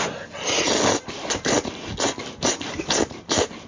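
A person eating stir-fried instant noodles: a longer slurp about a second in, then short, quick mouth noises of chewing, about two or three a second.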